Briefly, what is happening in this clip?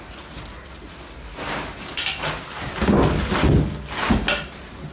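Thin plastic wrapping rustling and crinkling as a flat-screen TV is pulled from its packaging.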